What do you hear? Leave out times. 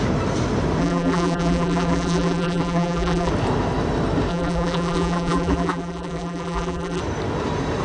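Freight cars of a mixed freight train rolling past: a steady rumble of steel wheels on the rails, with a thin steady wheel squeal over it and a few brief sharp squeaks.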